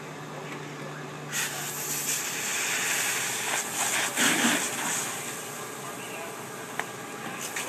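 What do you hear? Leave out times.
Fire hose stream spraying onto a burning vehicle, a loud hiss of water and steam that comes in several long bursts with short pauses, over a steady engine hum.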